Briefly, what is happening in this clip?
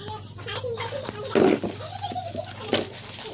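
Domestic chickens clucking.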